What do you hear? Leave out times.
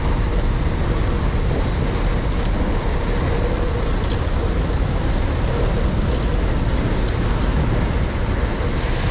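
Steady road noise while cycling in traffic: a loud, even rumble of wind on the action camera's microphone mixed with passing vehicles.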